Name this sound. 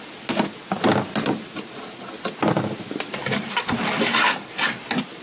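hand tools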